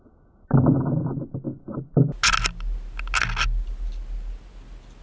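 House finches fluttering and scrabbling at a seed feeder right against the camera: a quick run of muffled thumps and scuffs from wings and feet, then two sharp crackling bursts about two and three seconds in.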